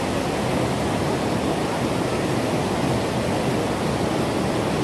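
Steady rush of white water pouring over rocks at a waterfall.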